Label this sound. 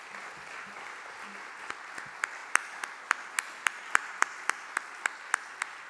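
applause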